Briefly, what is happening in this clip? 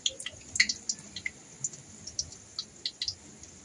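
Battered kangkong leaves frying in hot oil in a wok over a low gas flame.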